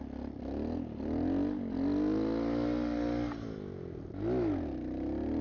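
Small monkey-bike engine revving up and down while ridden. There is a quick rise and fall at the start, a long held high rev in the middle, and another quick rise and fall near the end.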